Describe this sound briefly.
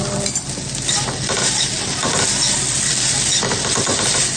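Instant noodles stir-fried in a hot non-stick pan.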